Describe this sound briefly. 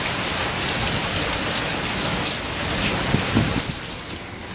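Rain falling steadily in a thunderstorm.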